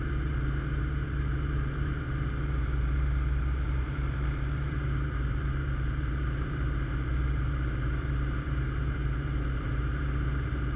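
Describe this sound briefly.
Yak-52's nine-cylinder M-14P radial engine and propeller running steadily in cruise flight, heard from inside the cockpit.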